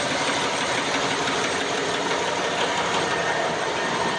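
Marine diesel engine running in a ship's engine room: a loud, steady mechanical din that does not let up.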